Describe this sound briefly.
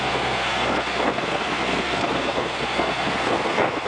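Open-air tram rolling along a road: steady running noise of the towing engine, tyres and wind.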